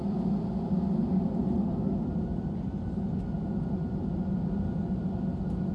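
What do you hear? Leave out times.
Airbus A320-200 jet engines heard from inside the cabin by the wing, running steadily as the airliner taxis onto the runway.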